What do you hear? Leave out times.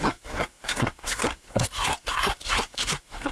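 A metal spoon scraping through a pot of freezer frost, and mouthfuls of the frost crunched between the teeth: a dense run of crisp crackles.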